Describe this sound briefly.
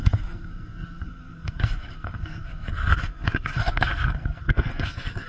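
Wind buffeting the camera's microphone in a low, gusty rumble, with frequent knocks and rubs as the GoPro is handled and set in place.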